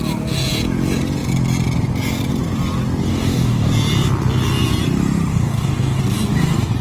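Two small kids' dirt-bike engines, among them a Honda CRF110's single-cylinder four-stroke, running on the track and getting louder as the bikes come closer, with one revving up in a rising whine near the end.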